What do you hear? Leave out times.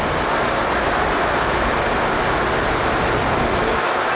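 Steady rushing outdoor noise with heavy machinery running at a canal lock.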